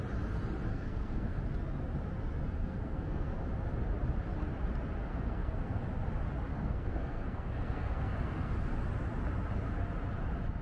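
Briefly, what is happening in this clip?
Steady city street traffic noise from vehicles on a downtown road, with no single vehicle standing out.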